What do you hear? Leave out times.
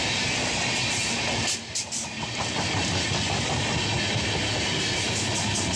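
LHB passenger coaches of an express train rushing past close by at speed.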